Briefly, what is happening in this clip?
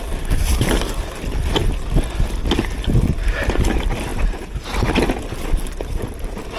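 Gravel bike (CUBE Cross Race Pro) rolling over a rough dirt trail: a steady rumble of tyres on dirt, with frequent irregular knocks and rattles as the bike jolts over bumps.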